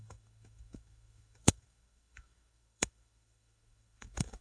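A few sharp, isolated clicks and taps from hands handling things in a truck cab: single clicks about two and three seconds in, then a quick cluster of them near the end.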